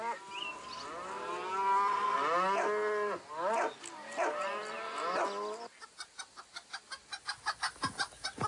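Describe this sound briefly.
Several cows mooing over one another, with three sharp knocks among the moos.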